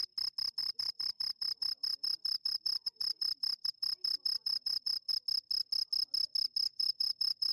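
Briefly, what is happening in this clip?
A single cricket chirping.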